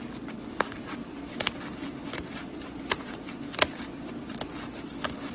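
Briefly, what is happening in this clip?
Trading cards being flipped through by hand, one by one: faint, irregular soft clicks and slides of card stock against card stock, over a low steady hum.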